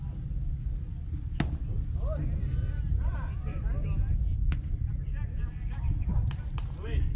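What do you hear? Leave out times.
Low rumble of wind buffeting the microphone, with distant voices calling out on the field and a few sharp clicks.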